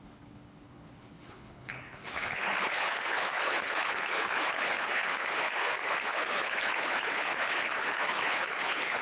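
A brief hush, then audience applause starts about two seconds in and carries on as steady, dense clapping.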